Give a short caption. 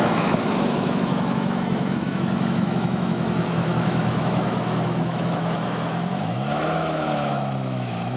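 Classic rally car engines running in street traffic, swelling as cars pass.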